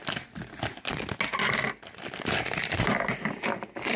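Toy packaging being handled and opened: crinkling and rustling in irregular bursts.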